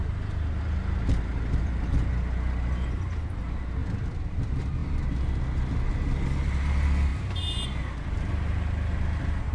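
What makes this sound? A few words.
road traffic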